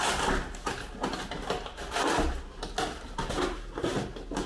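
Cardboard Lego set box being handled and shifted on a tabletop: a few short scrapes and rustles, the loudest about two seconds in.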